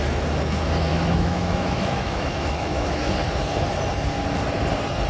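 Jet airliner engines running, a loud steady rush with a low hum and a faint steady whine, cut off abruptly just before the end.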